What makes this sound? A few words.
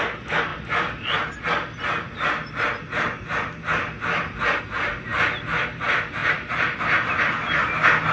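steam locomotive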